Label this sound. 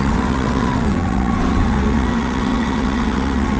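forklift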